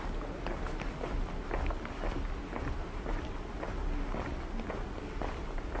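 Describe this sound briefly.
Footsteps walking at a steady pace on a paved stone street, a continuous run of light steps.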